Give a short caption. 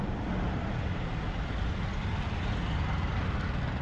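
Steady street traffic noise from motorbikes and cars, with a constant low rumble throughout.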